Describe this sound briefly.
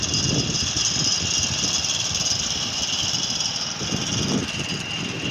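Small Honda 6.5 HP single-cylinder boat engine, fitted with a gas converter kit, running steadily, over the rush of surf washing around the hull.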